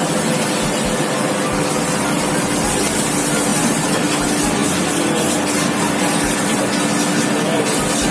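Steady rushing kitchen background noise with a faint, even hum underneath.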